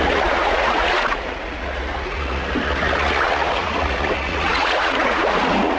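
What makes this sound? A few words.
rushing noise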